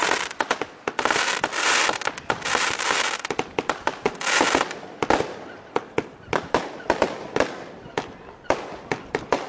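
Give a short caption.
Fireworks display going off.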